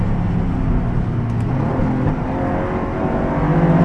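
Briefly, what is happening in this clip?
Aston Martin GT4 race car's V8 engine at racing speed, revs climbing through the gears and dropping sharply under braking several times, heard from the cockpit.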